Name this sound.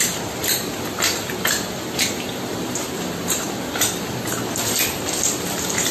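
rice mixing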